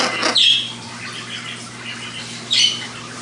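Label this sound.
macaw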